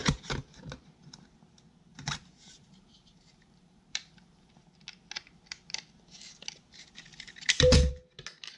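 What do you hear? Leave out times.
Irregular metal handling sounds, clicks, scrapes and clinks, as a band-type piston ring compressor is fitted and tightened around a piston in the cast-iron block of a Farmall H engine.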